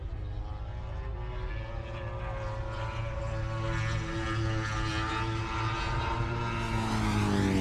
Silverstone Circuit, Towcester, UK - British Motorcycle Grand Prix 2017 ... moto grand prix ...
moto grand prix ... qualifying one ... Becketts corner ... open lavaliers clipped to chair seat ...
26 August 2017, 14:10